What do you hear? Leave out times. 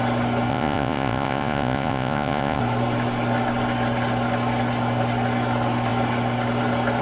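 Electrolux LWI13 washing machine in its final spin, the motor and drum running with a steady, even hum at constant speed.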